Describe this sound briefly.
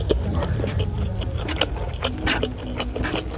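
Close-miked mouth sounds of a person chewing a mouthful of pork liver igado and rice: wet smacks and clicks scattered throughout, over a low steady hum.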